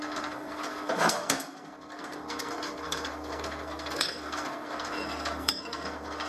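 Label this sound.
lathe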